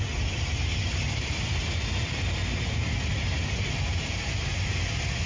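Bulleid Battle of Britain class steam locomotive No. 34072 drifting slowly into the station tender-first, a steady low rumble with a hiss of steam over it.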